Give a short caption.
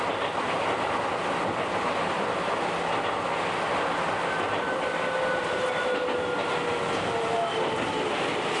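Keihan 5000 series electric commuter train running, heard from on board: a steady rumble of wheels on rail with scattered clicks.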